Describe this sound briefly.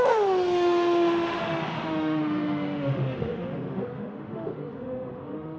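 BMW 3.0 CSL race car's 3.2-litre straight-six running at high revs.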